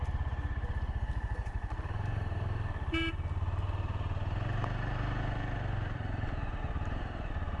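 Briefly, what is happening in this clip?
Yezdi Adventure's single-cylinder engine running steadily as the motorcycle rides along, heard from the rider's seat.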